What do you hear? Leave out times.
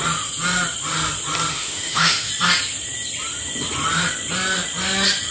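Farm waterfowl calling, many short calls in quick succession.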